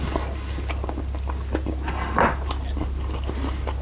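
A person chewing a mouthful of fried breakfast, with small wet mouth clicks throughout, and one sharp click about two and a half seconds in.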